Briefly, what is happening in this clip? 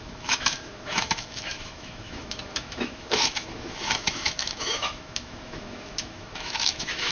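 Spoon scraping the seeds and stringy pulp out of the cavity of a halved raw acorn squash, in irregular strokes with small clicks and wet scrapes.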